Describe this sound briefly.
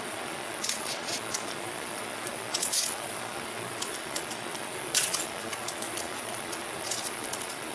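Light metallic clicks and scrapes of a screwdriver tip working a steel axle C-clip loose inside an open rear differential, over a steady background hum.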